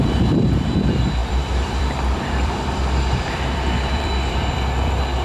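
Metra F59PHI diesel locomotive and its passenger cars rolling slowly past, the engine giving a steady low drone under the noise of the wheels on the rails.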